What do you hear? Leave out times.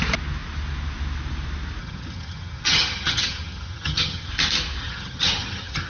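Inline skate wheels rolling on hard ground.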